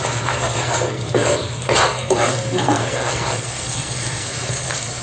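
Wooden spatula scraping and stirring a thick tomato-and-spice masala in a kadai, over a faint sizzle of the butter it is frying in. The masala is being fried down. A few stirring strokes fall in the first three seconds, then only the soft sizzle is left.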